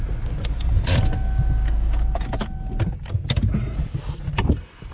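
Car cabin with the engine and tyres rumbling; an electric window motor hums steadily for about two seconds, then a series of sharp clicks and knocks follows and the rumble drops away near the end.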